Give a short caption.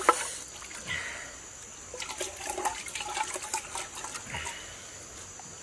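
A knife tapping and knocking on a raw oyster shell to pry it open.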